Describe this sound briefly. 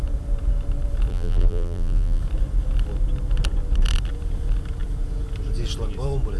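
Car driving on snowy, rutted streets, heard from inside the cabin: a steady low rumble of engine and road noise, with the engine note drifting slowly up and down as speed changes. Scattered sharp knocks and rattles, as from bumps in the rutted snow, are also heard.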